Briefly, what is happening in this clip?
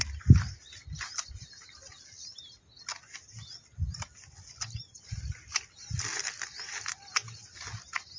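Hand pruning shears snipping the shoots of young guava plants.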